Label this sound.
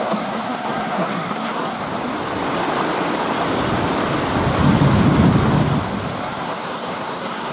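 stream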